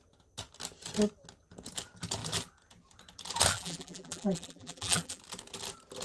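Hard plastic parts of a DX Goseiger combining toy robot clicking and clacking in the hands as the red dragon upper body is fitted onto the leg section, in a quick irregular run of clicks.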